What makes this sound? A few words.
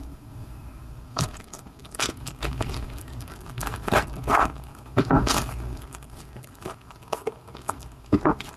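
card pack wrapper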